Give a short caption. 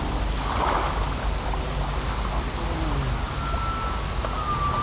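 Small propeller aircraft's engine droning overhead, its pitch sliding up and down as it flies past and manoeuvres, over a steady low rumble of wind on the microphone.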